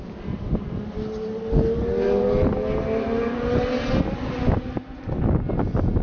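A racing vehicle's engine out on the circuit, its note climbing steadily for about three seconds as it accelerates. Another engine note comes in near the end. Wind buffets the microphone throughout.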